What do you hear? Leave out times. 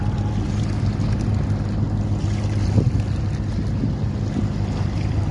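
Engines of express passenger boats running past at speed: a steady low drone with the rush of water.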